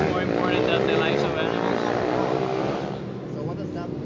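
A motor vehicle's engine passing on the street, loud at first with its pitch rising slightly, then fading away about three seconds in.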